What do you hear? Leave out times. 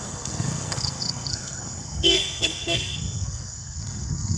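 Motor vehicles pass on the road, each rising and fading.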